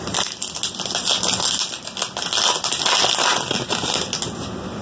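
Wrapper of a 2011 Press Pass Elements trading card pack crinkling and tearing as it is opened by hand, in irregular crackles that stop about four seconds in.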